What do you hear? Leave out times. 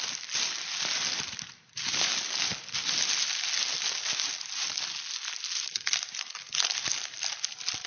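Thin plastic bags being crumpled and crinkled without a break, a dense, uneven crackling rustle.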